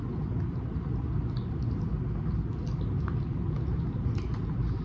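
A steady low rumble of background noise under a few faint mouth clicks of sushi being chewed, and a light tap of fingers on the plastic sushi tray about four seconds in.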